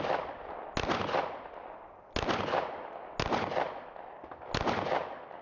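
Glock 19X 9mm pistol firing six single shots about a second apart, each trailing off in echo.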